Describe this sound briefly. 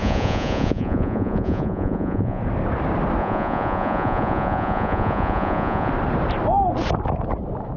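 Rushing water and wind buffeting the camera as a raft slides through a water coaster's tube.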